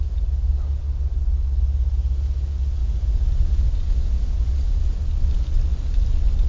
Atkočiškės, Lithuania, watcing eclipse of the sun - watcing eclipse of the sun
20 March 2015, ~12:00